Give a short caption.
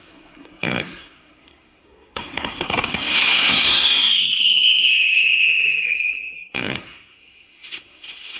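A 144-shot firework barrage cake firing in bursts of bangs and crackles with short lulls between them. Three long whistles fall in pitch.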